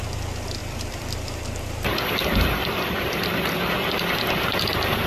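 Heavy rain falling, with a low steady rumble beneath it; about one and a half seconds in, the sound changes to rain hitting shallow running floodwater: a fuller hiss with scattered splashing drops.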